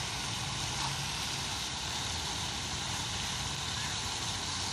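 Steady low rumble of distant road traffic, even and unbroken.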